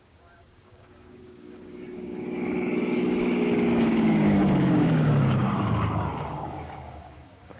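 A car engine passing by: it grows louder over a few seconds, its pitch falling steadily as it goes past, then fades away.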